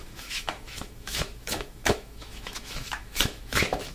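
A Thoth tarot deck being shuffled by hand: a run of irregular, crisp card snaps and slides, several a second, with the loudest snap near the end.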